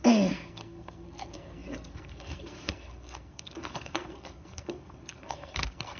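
Close-up chewing of crisp salad, with many small wet crunches as the leaves are bitten and chewed. A short vocal sound falling in pitch about half a second in.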